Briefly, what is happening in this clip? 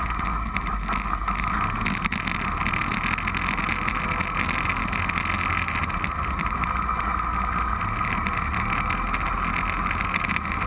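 Four-wheeler (ATV) engine running steadily and loudly while riding along a dirt trail.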